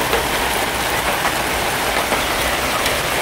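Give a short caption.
Light rain falling, a faint steady patter of raindrops.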